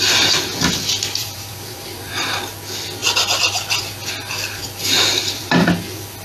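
Soft rustling and rubbing of card and paper pieces being handled on a craft mat, in several short swishes. Near the end a light knock as a plastic glue bottle is set down on the mat.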